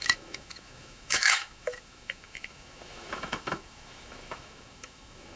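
Aluminium beer can being opened: a small click, then about a second and a half in the pull-tab cracks open with a short hiss, followed by a few faint clicks and handling sounds.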